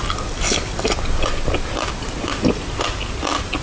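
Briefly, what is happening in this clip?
Close-miked biting and chewing of a frozen slab of passion fruit pulp and seeds.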